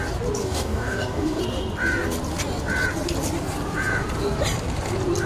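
A bird calling over and over, one short call about once a second, over the low murmur of many people's voices.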